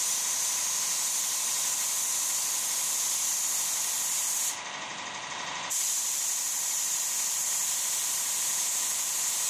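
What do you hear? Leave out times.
Air spray gun hissing steadily as it lays finish on a mahogany cabinet, with a motor running underneath.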